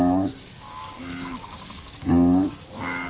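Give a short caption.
Wildebeest herd calling in the dark.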